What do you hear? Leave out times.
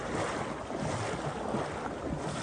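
Wading through a river.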